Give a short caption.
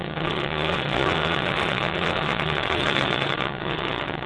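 A vehicle engine running at a fairly steady speed, its pitch shifting slightly now and then.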